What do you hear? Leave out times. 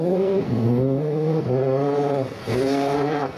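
Rally car engine revving hard through a gravel stage, its pitch rising and falling repeatedly with gear changes and lifts of the throttle.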